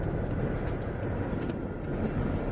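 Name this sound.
diesel locomotive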